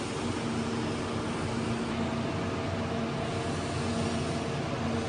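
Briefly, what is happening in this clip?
Steady hum and hiss of running equipment, with a constant low tone and its overtones, and a few faint clicks and rustles of handling.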